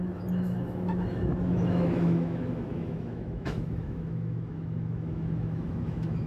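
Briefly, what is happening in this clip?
NJ Transit bilevel commuter train pulling into the platform and stopping.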